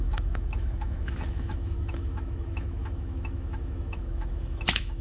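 Vehicle engine idling, heard inside the cab as a low rumble with a steady hum, under a regular light ticking about three times a second. About five seconds in comes a single short, sharp crack, a PCP air rifle firing.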